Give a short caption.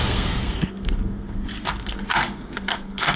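Clear plastic blister trays and small plastic figure parts clicking and crackling as optional hands are picked out of the tray: a run of about a dozen sharp, uneven clicks.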